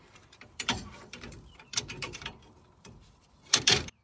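Steel leaf springs of an Icon add-a-leaf and a truck's rear leaf pack clinking and scraping against each other as they are worked into line by hand. There are a few separate knocks, the loudest near the end, and then the sound cuts off suddenly.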